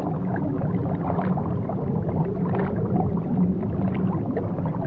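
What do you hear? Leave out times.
Muffled underwater churning and bubbling of sea water, heard as if from below the surface, with a low rumble and faint crackle throughout.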